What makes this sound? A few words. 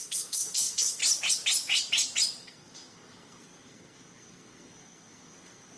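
animal calls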